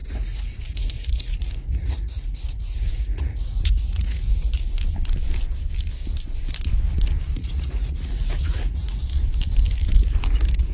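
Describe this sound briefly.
Aerosol spray-paint can hissing in long bursts, broken by many short pauses as the nozzle is released and pressed again.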